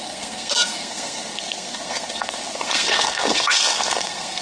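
A fork clicking and scraping on a metal camp plate as the bones are picked out of pan-fried trout: a single light click about half a second in, then a louder spell of scraping and rustling about two and a half to three and a half seconds in.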